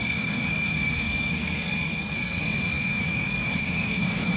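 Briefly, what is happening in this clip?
Twin Snecma M88 jet engines of a two-seat Dassault Rafale taxiing at low power: a steady high-pitched whine over a low rumble.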